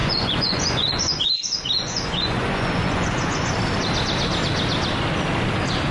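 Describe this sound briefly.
Steady rush of a cascading mountain stream.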